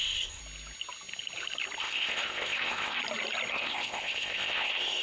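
Underwater bubbling and crackling from scuba divers' regulator exhaust bubbles, irregular with scattered small ticks, heard after a brief steady hum in the first second.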